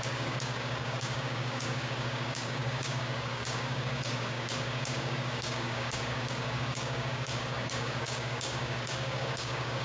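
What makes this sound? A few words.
paint brush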